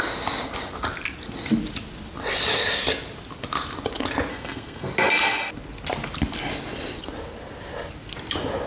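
Close-miked eating of spicy mutton nalli fry: biting and chewing meat off the shank bones, with a few loud wet mouth sounds and small clicks, the loudest about five seconds in.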